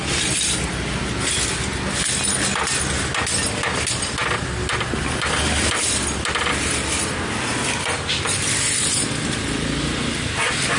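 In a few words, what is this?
knocking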